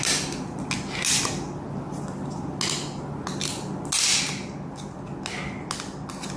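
Sharp plastic clicks and snaps as a colour filter and its adapter are pushed onto an Ulanzi L1 Pro mini LED light, about half a dozen in the first half, the loudest a little over three and a half seconds in, then a soft plastic rubbing near the end.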